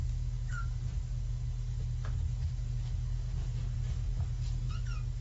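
Young kittens, about three weeks old, mewing faintly: one short high mew about half a second in and two more close together near the end.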